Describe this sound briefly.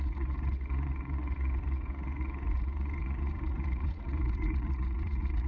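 Steady low rumble with a wavering motor-like drone: outdoor ride noise picked up by a GoPro on a mountain bike being ridden.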